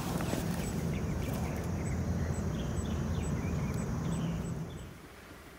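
Outdoor ambience: a steady low hum with faint bird chirps above it. About four and a half seconds in it gives way to quiet indoor room tone.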